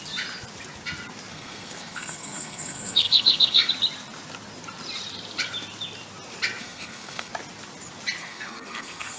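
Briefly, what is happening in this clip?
Small songbirds singing outdoors.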